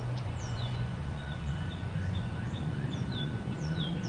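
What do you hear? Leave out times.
Songbirds chirping.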